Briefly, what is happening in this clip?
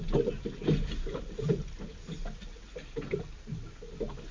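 Water slapping and knocking against the hull of a drifting fishing boat: irregular low thumps over a low rumble.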